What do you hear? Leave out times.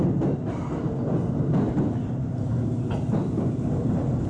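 Electric train heard from inside the carriage, running into a station: a steady rumble of the running gear, with wheels clicking over rail joints and points, easing off as it slows to arrive.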